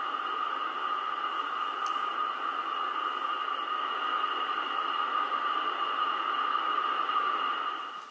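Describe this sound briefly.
Steady band noise and static from a homebrew octal-valve superhet communications receiver's loudspeaker, tuned on the 80 m band with no station coming through.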